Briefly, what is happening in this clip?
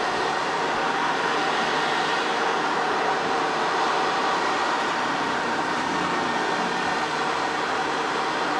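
Vacuum cleaner running steadily: an even rush of air with a constant motor whine.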